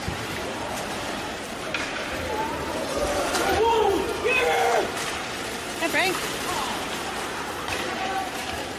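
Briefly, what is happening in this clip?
Ice hockey game sounds from the stands: scattered shouts from people in the rink, with sharp knocks of sticks and puck against the ice and boards over a steady rink hubbub.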